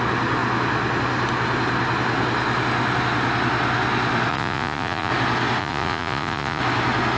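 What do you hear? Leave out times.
A vehicle engine idling steadily: one constant low hum under an even noise.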